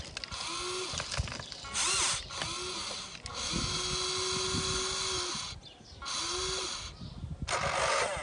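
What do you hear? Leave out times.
Electric motors and gearboxes of a radio-controlled model excavator whining in stop-start runs.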